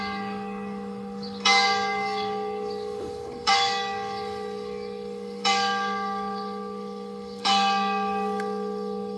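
Church bell striking five times, about two seconds apart, each stroke ringing on and fading before the next.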